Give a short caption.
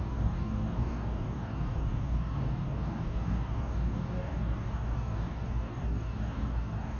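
A steady, unbroken high-pitched insect trill, like summer crickets, over a low even rumble of outdoor background noise.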